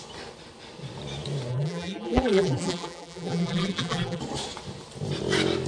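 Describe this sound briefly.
A Great Dane and a Boxer play-fighting, growling in several low bouts.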